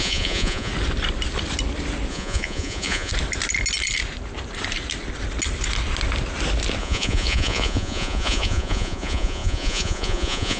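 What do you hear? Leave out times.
Metal chain clinking and scraping as a tow strap and chain are handled and fastened around logs.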